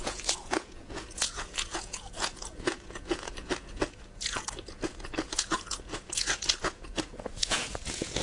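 Close-miked crunching of frozen matcha-coated shaved-ice balls being bitten and chewed: a quick, irregular run of sharp crunches that keeps on throughout.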